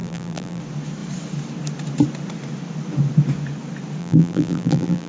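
Trading cards being handled and flipped through by hand: scattered light clicks and rustles, with a few sharper ticks, over a steady low hum.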